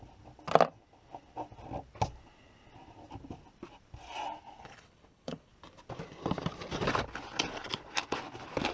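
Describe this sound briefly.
Plastic bags rustling and crinkling, with irregular knocks and clatter as small accessories are packed into a cardboard box and the box is slid across a workbench.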